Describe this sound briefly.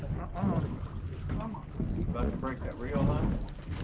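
Indistinct talk among people on a fishing boat at sea, over a steady low hum.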